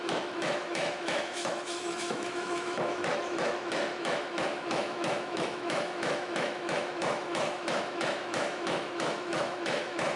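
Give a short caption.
3B Nazel forging hammer pounding a glowing stainless steel billet.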